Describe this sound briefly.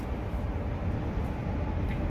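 Steady road and engine drone inside a car's cabin at highway speed, with voices talking indistinctly now and then.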